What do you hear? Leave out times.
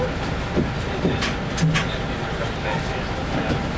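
Steady engine and road rumble heard inside a running city bus, with short rattles and clicks from the bus body and fittings, and indistinct passengers' voices.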